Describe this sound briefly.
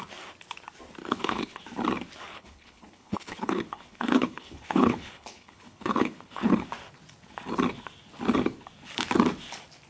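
Siberian husky gnawing a hard antler chew.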